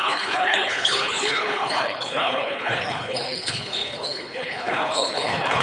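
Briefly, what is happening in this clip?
Live gym sound at a basketball game: a basketball being dribbled on a hardwood court, with voices of players and spectators echoing in the large gym.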